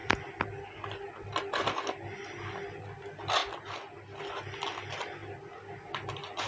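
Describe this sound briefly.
Rolls of adhesive tape being dropped one by one into a cardboard drawer, giving irregular light clicks and knocks as they hit the cardboard and each other, over a faint steady hum.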